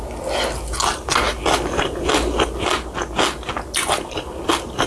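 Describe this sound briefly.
Close-miked eating sounds: a person biting and chewing crunchy food.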